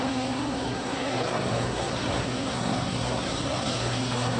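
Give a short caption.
Raptor E 700 electric RC helicopter with a Scorpion brushless motor flying in passes: the sound of its rotor and motor swells and fades several times as it comes and goes.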